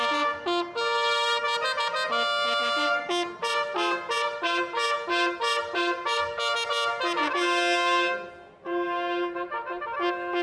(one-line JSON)
{"title": "vianden, castle, flourish", "date": "2011-08-08 17:49:00", "description": "Three trumpet horns playing a medieval flourish. Exampel one of two. Recorded at the annual medieval castle festival inside the gallery hall of the castle.\nVianden, Schloss, Fanfare\nDrei Horntrompeten spielen eine mittelalterliche Fanfare. Beispiel 1 von 2. Aufgenommen beim jährlichen Mittelalterfest im Schloss in der Halle des Schlosses.\nVianden, château, fioriture\nTrois trompettes jouant une fioriture médiévale. Exemple 1 sur 2. Enregistré lors du festival médiéval annuel au château, à l’intérieur du hall du château.\nProject - Klangraum Our - topographic field recordings, sound objects and social ambiences", "latitude": "49.94", "longitude": "6.20", "altitude": "291", "timezone": "Europe/Luxembourg"}